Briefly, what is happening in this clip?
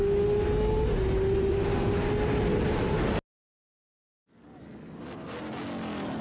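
Sportbike engine under hard acceleration: its pitch drops for a moment.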